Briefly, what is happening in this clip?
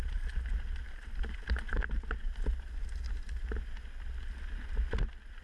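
Wind rumble on a mountain bike's camera microphone while riding a dirt singletrack, with the bike rattling and knocking over bumps in the trail.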